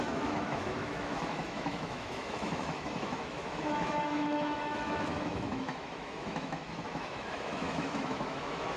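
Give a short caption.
Indian Railways passenger coaches rolling past, their wheels clicking steadily over the rail joints.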